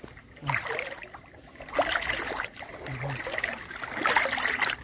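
Muddy pond water sloshing and splashing around people wading waist-deep, coming in several uneven surges.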